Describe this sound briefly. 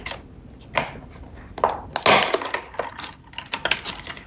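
Packaging of a hard-bodied fishing lure being handled and opened: scattered clicks and crinkling.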